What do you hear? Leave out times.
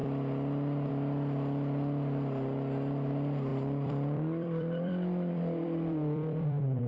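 1978 Ford Capri's modified 2.0 Pinto four-cylinder engine held at steady high revs during a tyre-smoking burnout.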